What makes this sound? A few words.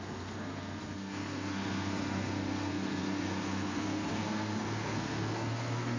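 motorboat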